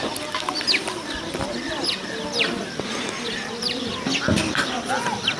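Small birds chirping, many short quick falling chirps scattered throughout, over quiet rural outdoor background. A single sharp click stands out about three-quarters of the way in.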